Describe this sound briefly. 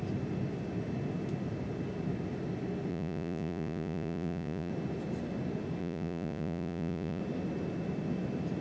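Steady cabin noise of a Boeing 787-9 on its landing descent, heard from a seat over the wing: Rolls-Royce Trent 1000 engine and airflow noise, even and unchanging, with a faint steady high tone above it.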